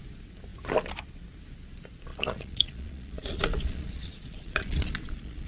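A clear plastic bag crinkling and squishing as it is handled over a bowl, in several short crackly bursts, over a low steady rumble.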